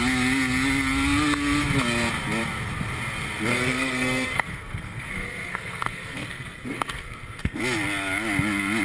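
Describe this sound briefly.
Enduro motorcycle engine heard from a camera mounted on the bike, revving up and down again and again as the throttle opens and closes and the gears change, with short lulls where the throttle eases off. A few sharp knocks cut through.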